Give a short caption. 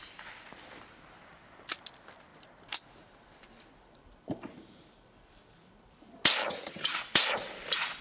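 Shots from a Ruger 10/22 .22 rimfire semi-automatic rifle.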